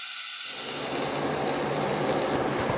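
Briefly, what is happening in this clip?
Stick-welding arc crackling and sizzling steadily as a 3/32 6013 electrode runs a vertical-up fillet bead at about 80 amps.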